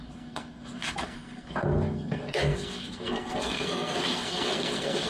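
Fuel being poured from a plastic gas can through a spout into an outboard motor's fuel tank, a steady splashing pour from about three seconds in. Before it come a few knocks and clunks as the cans are handled.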